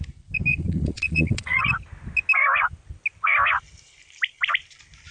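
Quail calling in short high pips, repeated in little groups, over rustling and knocking in the first half. Three harsher, noisier calls come near the middle, and two sharp chirps follow about four and a half seconds in.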